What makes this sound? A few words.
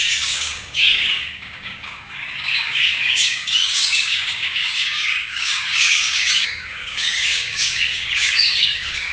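budgerigar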